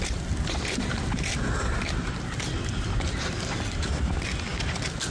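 Footsteps on asphalt, about two a second and evenly paced, over a steady low rumble from a pushed stroller wagon's wheels rolling on the pavement.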